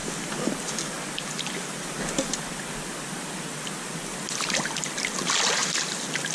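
Shallow river water running steadily, with a few light splashes from a small hooked brown trout thrashing at the surface. The splashes are strongest near the end, as the fish is drawn into a landing net.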